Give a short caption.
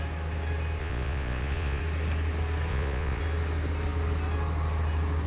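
A passenger boat's engine running with a steady low hum, heard from on board over a constant rushing noise.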